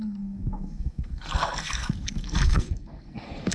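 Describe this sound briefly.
Water sloshing and splashing as a butterfly peacock bass is lowered by hand into the river at the boat's side and released.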